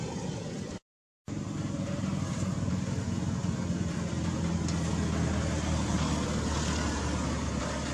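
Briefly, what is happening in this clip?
Outdoor background noise with a motor vehicle engine running.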